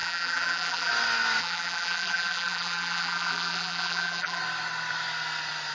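Racing sidecar outfit's engine, heard from on board, its pitch falling slowly and its sound fading as the outfit slows down. A single sharp click about four and a half seconds in.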